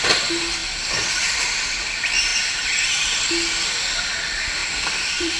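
Electric 4WD short-course RC trucks racing on a dirt track: a steady high hiss and whine of motors and tyres, with whines rising and falling as they accelerate and brake. A few sharp knocks and four short low beeps stand out.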